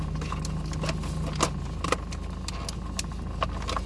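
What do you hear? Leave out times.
Steady low hum of a parked car idling, heard from inside the cabin.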